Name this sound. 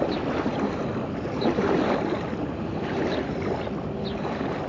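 waves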